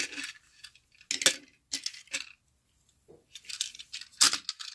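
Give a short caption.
Hard plastic Plarail toy freight wagons being handled, giving irregular clicks, taps and clatters in short clusters.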